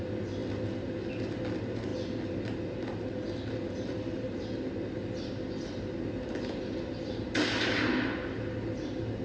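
Steady room hum with faint scattered ticks. About seven and a half seconds in, a sudden loud burst of hissing noise that dies away within a second.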